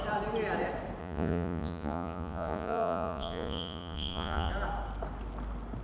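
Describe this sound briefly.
Voices echoing in an indoor sports hall.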